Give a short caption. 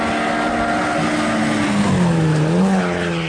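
Rally car engines at high revs: the engine note holds.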